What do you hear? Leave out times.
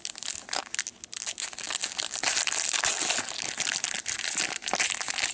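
Wrapper of an O-Pee-Chee hockey card pack being torn open and crinkled by gloved hands.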